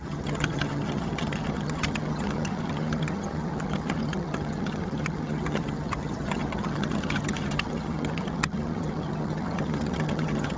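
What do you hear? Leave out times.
Steady rain falling, a continuous hiss dotted with sharp ticks of drops hitting close surfaces.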